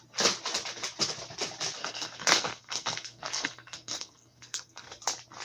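Crinkling and rustling of a clear plastic bag of soft plastic fishing lures being handled, in quick irregular crackles and clicks, with a sharper crackle about two and a half seconds in.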